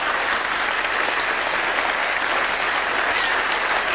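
Large theatre audience applauding steadily: the ovation for a stand-up comedian's punchline.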